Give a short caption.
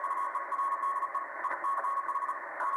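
Strong Morse code (CW) signal on the 80-metre amateur band, received in lower sideband on a Tecsun PL880 shortwave radio at 3.550 MHz: a single mid-pitched tone keyed on and off in dots and dashes over steady band hiss.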